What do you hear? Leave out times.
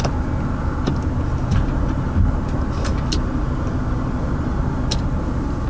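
Steady low hum of the 2015 Mazda 6's engine idling, heard from inside the cabin. Scattered single clicks come from the power mirror switch being worked and the side mirror motor moving the glass.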